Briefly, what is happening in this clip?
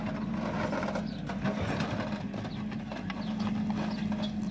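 Hidromek K4-series backhoe loader's diesel engine running steadily under digging load, with frequent sharp knocks from the backhoe bucket and arm working in the stony soil.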